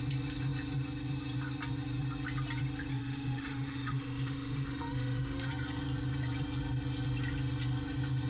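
Geared electric stirrer motor humming steadily while a 25 cm propeller paddle churns a still pot full of water, with continuous swirling, sloshing and small splashes.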